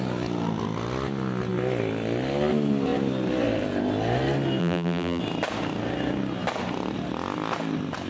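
Motorcycle engine revved repeatedly, its pitch rising and falling about once a second. A sharp click comes near the end.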